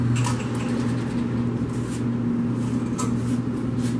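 Vulcan commercial convection oven being switched on and its stainless-steel door opened: several sharp clicks and knocks, the loudest about half a second in, over a steady low hum.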